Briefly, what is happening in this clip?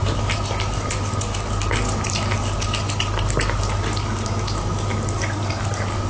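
A cat eating wet food from a plate.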